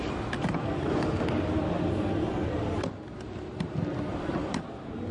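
Sharp plastic clicks and knocks from a Henry Pet vacuum cleaner's head and bin being handled at the side clips. The loudest click comes a little past the middle, over a steady background hum.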